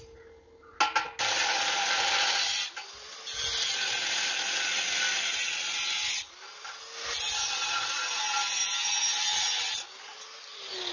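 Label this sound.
angle grinder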